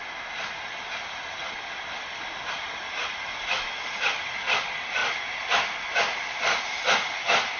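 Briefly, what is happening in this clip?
Steam locomotive working past.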